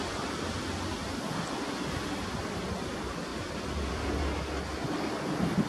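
Wind buffeting the microphone in a steady rush, over the low rumble of a distant freight train's container wagons rolling past.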